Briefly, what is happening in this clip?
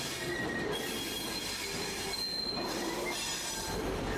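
Irish Rail 121 class diesel locomotive's engine running steadily.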